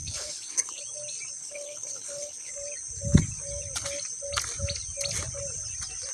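Countryside insects give a steady high drone, while a short low call repeats about three times a second. In the second half come dull thumps of walking on the muddy road.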